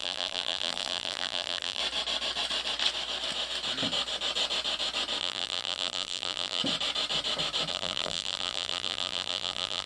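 Steady static hiss, pulsing rapidly and evenly, with a few faint short low blips in the second half.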